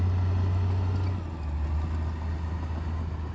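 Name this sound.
bulldozer engine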